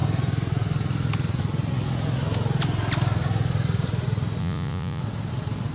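A low, steady engine drone with a fast pulsing rumble runs throughout. A few sharp clicks come near the middle.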